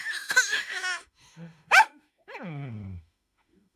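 A baby's high-pitched, wavering squealing laugh for about the first second. A single short, loud yelp comes about two seconds in, then a lower voice sliding down in pitch.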